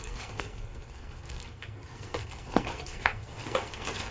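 Cardboard shipping box being handled and pried open by hand: scattered faint taps, scrapes and rustles of cardboard, more frequent in the second half.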